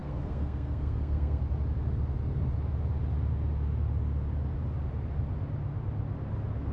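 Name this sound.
engine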